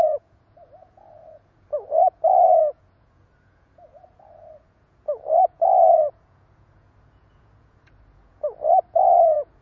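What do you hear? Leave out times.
Caged spotted dove cooing in the stuttering ('cà lăm') style used on decoy birds to call in wild doves.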